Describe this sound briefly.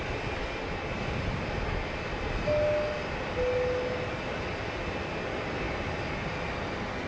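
Distant jet airliner engines running with a steady faint whine, while gusty wind rumbles on the microphone in irregular swells.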